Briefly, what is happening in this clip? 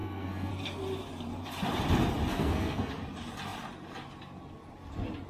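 Sumitomo SH490 excavator's diesel engine running steadily as the machine swings.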